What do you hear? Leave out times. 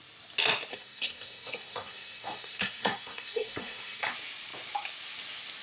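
Onions frying in a pan with a steady faint sizzle, under scattered sharp clicks and knocks of metal as a can of crushed tomatoes is opened.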